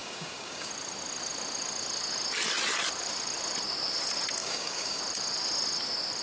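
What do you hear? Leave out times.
A new brake drum clanks against the rear brake shoes as it is tried on the hub.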